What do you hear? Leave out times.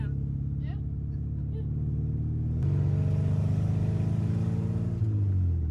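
A 1971 VW Beetle's air-cooled flat-four engine running while driving, heard from inside the cabin. Its note steps up and down in pitch a few times.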